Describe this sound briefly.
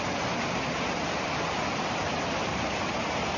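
Steady, even rushing of a shallow, clear stream flowing past.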